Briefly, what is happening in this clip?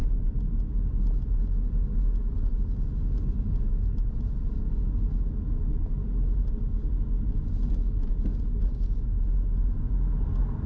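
Steady low rumble of a car driving on city streets: the filming car's own tyre and engine noise.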